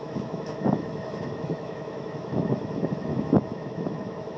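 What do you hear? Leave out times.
Steady mechanical hum with several held tones, broken by a few soft footsteps on gravel.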